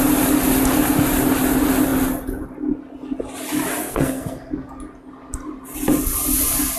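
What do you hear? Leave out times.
Crisp rice cereal poured from its box into a glass bowl.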